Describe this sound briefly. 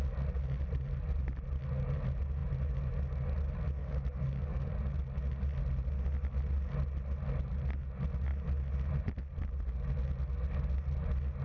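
Steady wind rumble on the microphone of a bicycle-mounted camera, mixed with tyre noise on rough country asphalt, at a riding speed of about 32 to 39 km/h.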